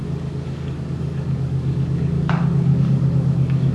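A steady low mechanical hum with a faint even pulse, and a single short click about two and a half seconds in from a metal spoon against an ice cream cup.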